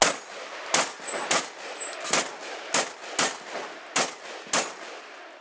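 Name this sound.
shotgun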